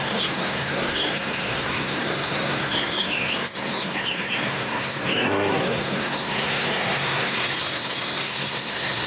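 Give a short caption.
Heavy rain falling steadily.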